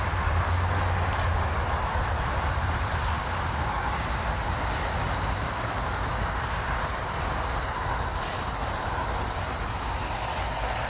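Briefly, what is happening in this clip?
Steady high-pitched chorus of insects.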